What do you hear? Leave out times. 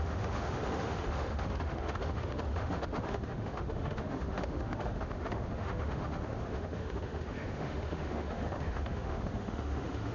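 Off-road vehicle's engine running while driving on a dirt road, with tyre rumble and wind buffeting the microphone.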